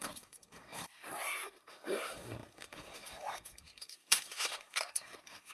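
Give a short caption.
Irregular clicks, knocks and rustling.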